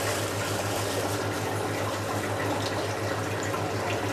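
Steady sound of running water over a low, even hum.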